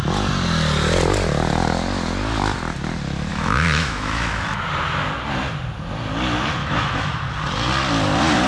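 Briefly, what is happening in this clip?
Dirt bike engines revving hard on an enduro trail, pitch climbing and dropping over and over as the riders work the throttle and shift gears, with bikes passing close by.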